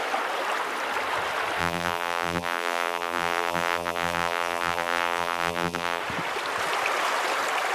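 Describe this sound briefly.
Shallow river water rushing and babbling over stones and debris in a steady noise.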